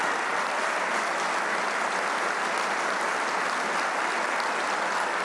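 Large audience applauding, a steady, dense clapping that holds at the same level throughout.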